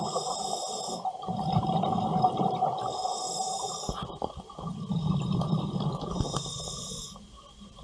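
Scuba diver breathing through a regulator underwater: a high hiss on each inhalation alternating with the low rumble of exhaled bubbles, three breaths in turn.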